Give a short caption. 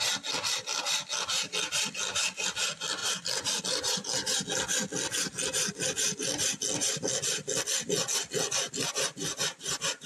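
Hand saw cutting through a laminated wood sheet in quick, steady back-and-forth strokes.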